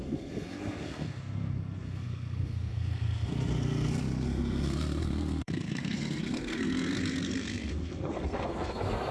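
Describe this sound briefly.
Dirt bike engines revving as the bikes ride along a dirt track, the pitch climbing and falling through the gears.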